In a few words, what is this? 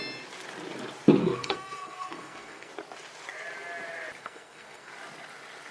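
glass jar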